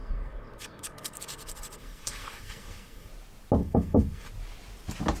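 Knocking on a wooden door: three quick knocks, then a few more sharp taps near the end.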